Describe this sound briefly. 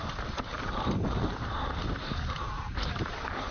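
Wind rushing over a mountain bike rider's camera microphone, with a steady low rumble and constant short rattles and knocks from tyres and bike on a rough trail.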